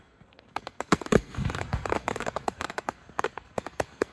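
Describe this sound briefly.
Fireworks barrage.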